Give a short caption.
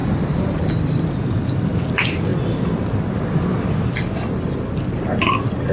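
A hand squishing and kneading marinated chicken with chopped coriander in a stainless steel bowl: wet squelches with a few sharp, irregular clicks, over a low steady hum.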